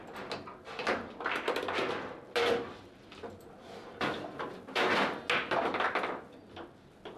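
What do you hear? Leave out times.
Table football (foosball) in play.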